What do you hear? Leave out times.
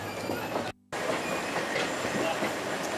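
Passenger train running along the rail track, heard from on board.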